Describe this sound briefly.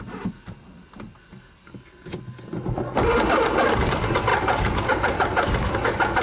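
Cessna 150's Continental O-200 four-cylinder aircraft engine being started.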